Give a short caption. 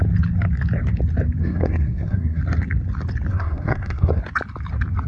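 A blue Staffordshire bull terrier chewing a chicken drumstick, with irregular crunches and clicks of its teeth on the bone.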